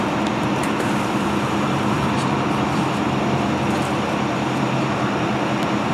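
A steady engine hum, an idling motor running without change, with a few faint clicks over it.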